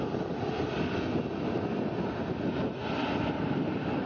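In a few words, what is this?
aircraft engine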